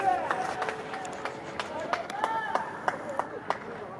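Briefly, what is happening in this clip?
Several men's voices shouting and calling out on a baseball field, overlapping one another, with scattered sharp claps or knocks.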